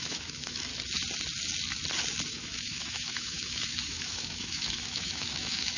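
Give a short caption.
Chicken pieces sizzling on aluminium foil over a charcoal fire, a steady hiss with a few faint ticks.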